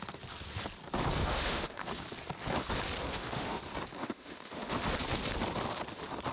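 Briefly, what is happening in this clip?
Thin white plastic bag rustling and crinkling, handled close to the microphone while rubbish is gathered into it, in uneven crackly spells.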